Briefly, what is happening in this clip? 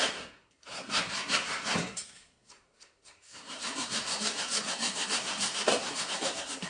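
Handsaw cutting through thin wood.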